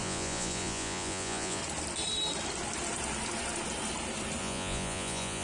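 Steady bubbling and splashing of water from aquarium aeration and filters. A brief high-pitched squeak comes about one and a half seconds in.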